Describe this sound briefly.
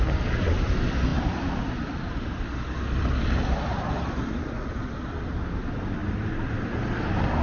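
City street traffic, with cars driving past close by; the sound swells a few times as vehicles go past.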